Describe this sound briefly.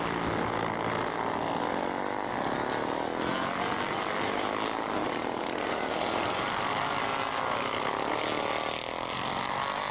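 Racing motorcycle engines running hard and passing by, their pitch rising and falling.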